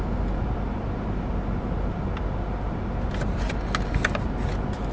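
Steady low hum of a car running, heard inside the cabin. About three to four seconds in comes a brief cluster of crinkles from a paper food bag held close to the microphone.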